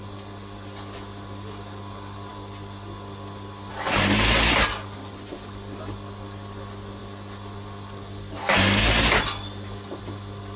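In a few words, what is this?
sewing machine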